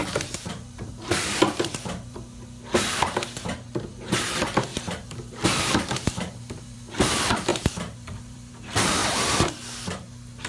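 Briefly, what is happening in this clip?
Automatic hinge screwdriving machine cycling repeatedly, driving screws.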